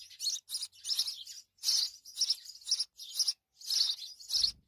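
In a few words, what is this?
sparrow chicks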